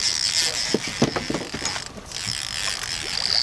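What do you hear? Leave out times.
Heavy trolling reel being cranked, a mechanical whirring with scattered clicks, as a snagged paddlefish is reeled in against a bent rod. Wind-driven waves slap against the boat hull.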